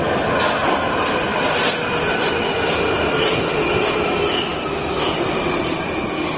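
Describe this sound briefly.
A Prague Metro 81-71M train pulls into an underground station and brakes to a stop. Its motor whine falls slowly in pitch over the rumble of the wheels.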